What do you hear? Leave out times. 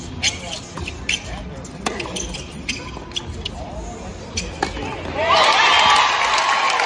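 Tennis rally on a hard court: repeated racket strikes on the ball and ball bounces over a murmuring crowd.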